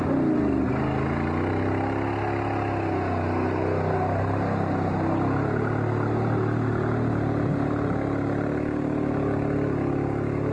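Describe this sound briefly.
Engine of a lifted 4x4 off-roader on big mud tires running and revving off-road in mud, its pitch rising and falling in repeated swells.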